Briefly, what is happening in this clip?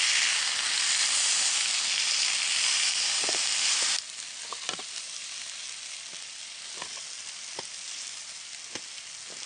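Steak, asparagus and sausages sizzling in two frying pans set directly on a campfire, with a few small clicks.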